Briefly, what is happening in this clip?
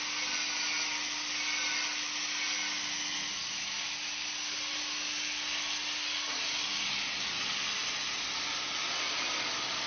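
Automatic vacuum cup sealing machine running: a steady hiss over mechanical running noise.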